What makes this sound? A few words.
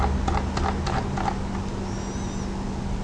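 computer clicks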